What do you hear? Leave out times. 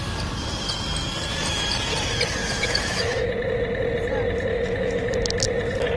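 Small electric motors of a remote-controlled toy tank whining steadily.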